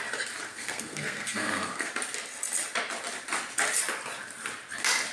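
Puppies scuffling with a plastic hula hoop on a tiled floor: scattered clicks and knocks of the hoop and their claws on the tiles, with small puppy yips.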